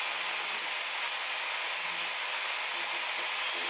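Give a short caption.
Hilti AG 450-7 corded angle grinder with a cutoff wheel running steadily as it trims carbon arrow shafts to length.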